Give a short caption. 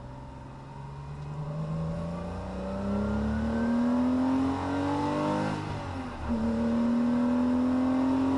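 Porsche Cayman S (987.2) 3.4-litre flat-six heard from inside the cabin, accelerating hard through the gears.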